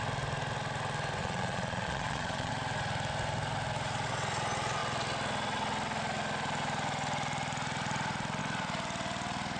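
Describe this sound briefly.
Engine of a small 1960s Essick road roller running steadily as the roller is driven.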